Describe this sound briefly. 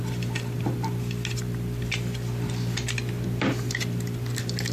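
Dry soap shavings clicking and rustling as fingers sift and drop them.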